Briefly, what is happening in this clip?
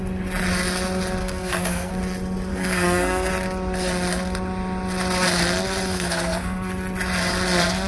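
Electric brush cutter running steadily through dense, tall weeds, its motor hum sagging briefly in pitch again and again as the cutting head bites into the growth, over the swish of cut grass.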